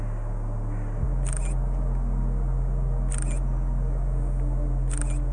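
DSLR shutter firing four times, one sharp click about every two seconds, as frames are taken in steady succession. Underneath is a low steady drone that shifts to a new pitch about one and a half seconds in.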